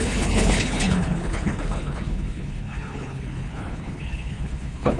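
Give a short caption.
A motor vehicle passes.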